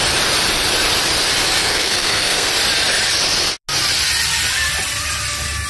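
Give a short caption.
Handheld angle grinder cutting into a stone stair tread.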